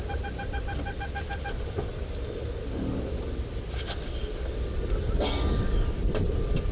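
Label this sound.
car chime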